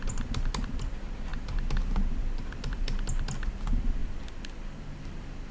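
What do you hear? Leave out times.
Stylus clicking and tapping on a tablet as equations are handwritten: a run of light, irregular clicks.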